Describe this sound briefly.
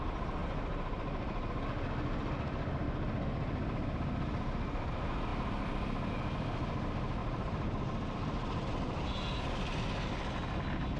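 Steady road and wind noise of a motorcycle ride through city traffic, with the engines of surrounding traffic running throughout. Two short higher-pitched sounds stand out briefly over it.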